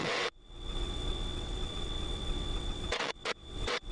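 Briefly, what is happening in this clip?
Extra 300L's six-cylinder Lycoming engine and propeller droning steadily in cruise inside the cockpit, with a faint high steady whine. The drone is broken by repeated sharp clicks and brief dropouts in the sound.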